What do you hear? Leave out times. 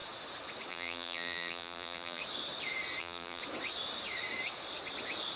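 Insects calling in grass.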